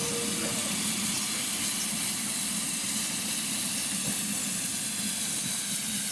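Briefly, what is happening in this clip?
LNER K4 steam locomotive rumbling to a stand at the platform.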